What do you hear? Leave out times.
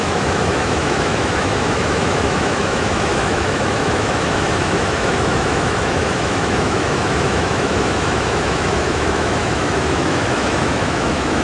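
Shequaga Falls, a tall waterfall partly encased in ice, pouring down its rock face: a steady, unbroken rush of falling water.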